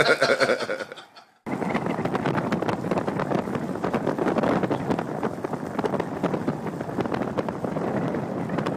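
Laughter cuts off after about a second and a half, then a car drives along a snow-covered road, heard from inside the cabin: a steady rushing of tyres and wind with a rough, crackly texture.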